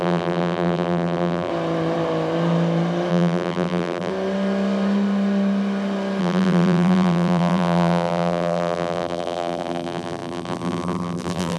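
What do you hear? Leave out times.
Dodge Ram diesel pulling truck at full throttle, dragging a weight-transfer sled, its engine held at high revs.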